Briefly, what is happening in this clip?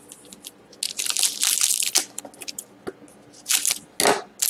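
Foil wrapper of a hockey card pack being torn and crinkled in three loud bursts, with light clicks and rustles of cards being handled between them.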